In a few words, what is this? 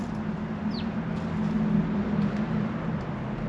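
traffic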